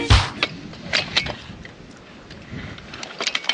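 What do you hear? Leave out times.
Scattered knocks and clicks of gear being handled on a car's roof rack.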